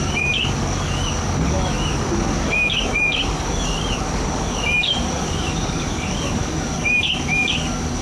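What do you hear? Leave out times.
Brown bullfinches calling.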